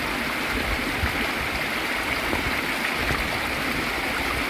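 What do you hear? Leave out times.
Stream water rushing steadily, an even unbroken noise.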